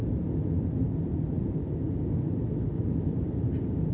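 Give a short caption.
Steady cabin noise of an Airbus A320-family jet airliner in cruise, heard from inside the cabin: an even, unchanging low rumble of engines and airflow.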